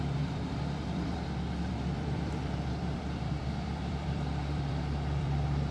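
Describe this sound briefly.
A steady low engine drone runs throughout, with a pitch band just above it that wavers, under an even wash of noise.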